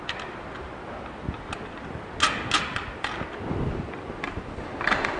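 Light metal clicks and taps of an aluminium rear brace being fitted to the frame of a flat panel, with a cluster of sharp clicks about two and a half seconds in and a few more near the end.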